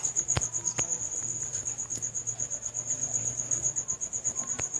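A high-pitched trill pulsing rapidly and evenly without a break, over a low steady hum, with a few short clicks.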